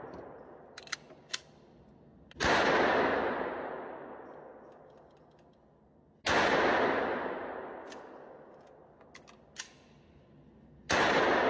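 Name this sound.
pistol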